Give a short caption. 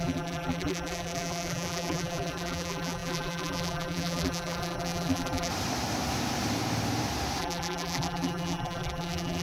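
Road traffic driving through a flooded street: engines running over a steady rush of water and noise.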